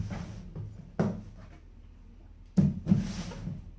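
Three plastic knocks, the last followed by a brief scrape, as a Savic Nestor hooded plastic cat litter box is shifted and turned on a tiled floor.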